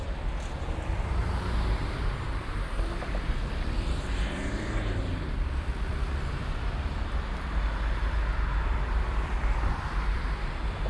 strassen- und bahnverkehr am stärksten befahrenen platz von köln - aufnahme: morgens
soundmap nrw: